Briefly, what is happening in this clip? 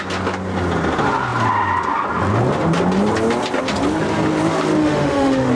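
BMW E36 rally car's engine heard from inside the cabin at speed.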